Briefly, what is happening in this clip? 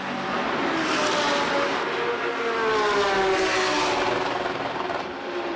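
GT3 race car engines running hard as cars pass at speed.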